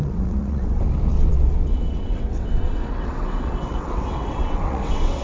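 City bus engine running close by, with a low rumble throughout. About one and a half seconds in, short high two-tone beeps start repeating, and near the end there is a burst of air hissing.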